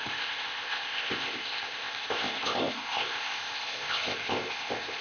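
Chopped vegetables frying in oil in a stainless steel pot, a steady sizzle, while a metal spatula stirs them, scraping and clinking against the pot several times.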